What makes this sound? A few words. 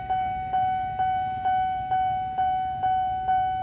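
crossing bell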